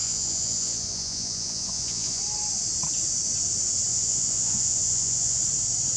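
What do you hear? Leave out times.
Steady, high-pitched chorus of insects.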